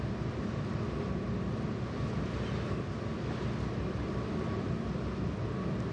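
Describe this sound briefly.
Pusher tug's diesel engines running steadily in a constant drone, mixed with the wash of water churned up along its hull as it pushes a barge past.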